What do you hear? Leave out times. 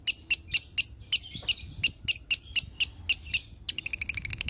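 Lovebird singing 'konslet' style.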